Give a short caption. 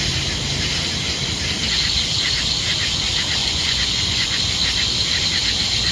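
A chorus of night insects trilling steadily, a high, fast-pulsing buzz that runs on without a break.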